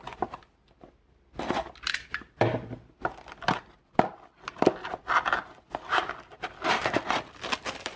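Plastic shrink wrap on a cardboard trading-card blaster box being slit with a utility knife and peeled off: a run of irregular crinkles and rustles.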